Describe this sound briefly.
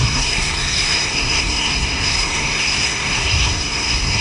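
Jet aircraft engines running on an aircraft carrier's flight deck: a steady, high-pitched whine over a low rush.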